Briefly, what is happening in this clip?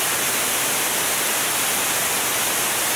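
Steady rush of wind over an onboard camera microphone on a Formula One racing airplane flying at over 200 mph, with a faint steady engine drone underneath.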